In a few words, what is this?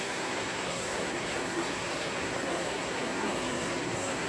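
jet engine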